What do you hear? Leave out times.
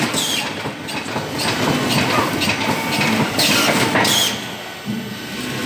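CPS CL86 case packer running while packing net bags of onions.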